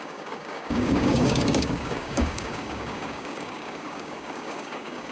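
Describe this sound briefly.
Heavy rain pouring down steadily in a downpour.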